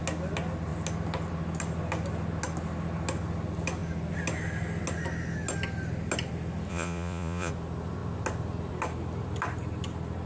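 Boom crane truck's diesel engine running steadily, with sharp, irregular knocks over it, several louder ones in the second half.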